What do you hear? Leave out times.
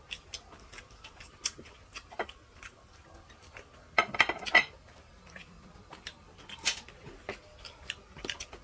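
People eating curry and rice by hand: chewing, lip smacking and fingers squishing rice, heard as many small wet clicks throughout.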